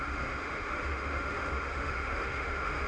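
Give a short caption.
Suzuki ATV engine running while riding, its pitch rising and falling several times, over a constant low rumble.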